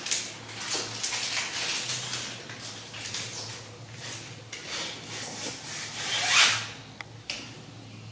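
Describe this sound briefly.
Soft broom swishing over a tiled floor in repeated sweeping strokes.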